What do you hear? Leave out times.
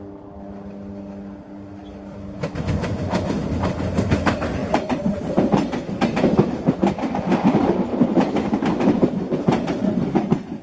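Mafersa-built CPTM Série 1700 electric multiple unit passing close on the track. First comes a steady hum of several tones as it approaches.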